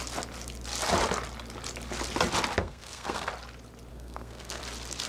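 Wet, seasoned napa cabbage leaves being handled and pressed down into a plastic container by a hand in a disposable plastic glove: irregular crinkling and crunching rustles, quieter about three and a half seconds in.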